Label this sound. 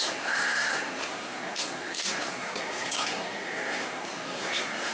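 crow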